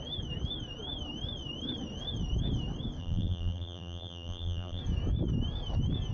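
Car alarm warbling steadily, its high tone rising and falling about three times a second. There are dull low thumps, loudest near the end.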